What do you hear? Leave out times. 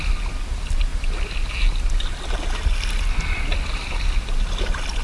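Kayak paddling on calm water: soft splashing and trickling of the paddle blades. A steady, uneven low rumble of wind buffets the camera's microphone.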